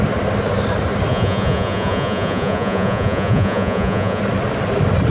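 Steady whooshing background noise, like a fan or room hiss, with a faint low hum. There are a couple of soft bumps about three and a half and five seconds in, as hands press and handle the paper pieces.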